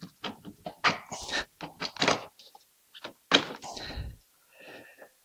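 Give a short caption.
Hand tools and metal parts knocking and clicking irregularly as a motorcycle's top triple clamp and steering head are worked on.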